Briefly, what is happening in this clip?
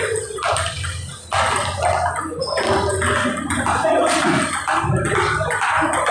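Table tennis ball clicking sharply off paddles and the table in rallies, with people talking in the background.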